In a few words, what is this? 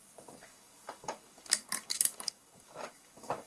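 darts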